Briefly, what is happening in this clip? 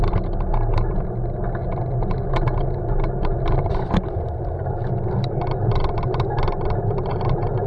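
Rolling noise and rattle of a bicycle riding over a concrete paving-block path, picked up through an action camera's sealed housing: a loud steady rumble crossed by many small knocks.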